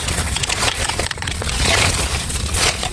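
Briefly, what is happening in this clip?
Dry fallen leaves crackling and rustling in irregular bursts as a hand reaches into the leaf litter and plucks mushrooms from the ground.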